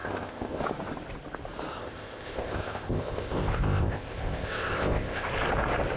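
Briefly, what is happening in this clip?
Mountain bike ridden fast down a forest singletrack over dirt and snow.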